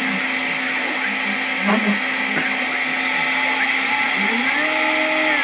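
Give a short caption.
Stepper motors of a CNC 3018 laser engraver whirring in short moves as the laser head traces the lettering, over a steady hum.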